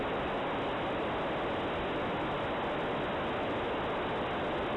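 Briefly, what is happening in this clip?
E-flite P-47D Thunderbolt RC model in flight, heard from its onboard camera: its electric motor and propeller run steadily under heavy wind noise on the microphone. The sound is a loud, even noise with a faint steady whine under it.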